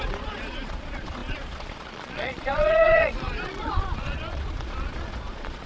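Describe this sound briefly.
Players and onlookers shouting across an outdoor soccer field.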